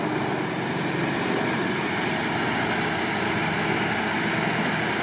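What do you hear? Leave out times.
Heavy diesel machinery running steadily: a horizontal wood grinder and a Volvo tracked excavator with a log grapple working together.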